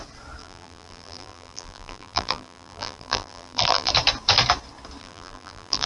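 Computer keyboard keys being typed: a few scattered keystrokes, then a quick run of them about three and a half seconds in and another just before the end.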